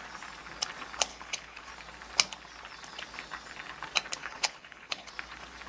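Thick ground-chicken sauce simmering in a pan, its bubbles bursting in irregular sharp pops over a low hiss.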